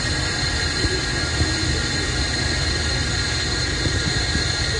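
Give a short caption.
Low, steady rumble of an Alsthom diesel locomotive shunting a cut of covered bogie wagons slowly away.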